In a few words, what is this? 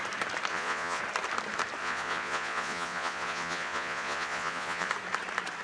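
audience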